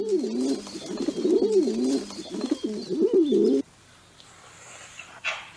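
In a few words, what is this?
pigeon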